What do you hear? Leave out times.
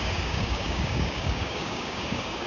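Wind buffeting the microphone, an irregular low rumble over a steady outdoor noise bed.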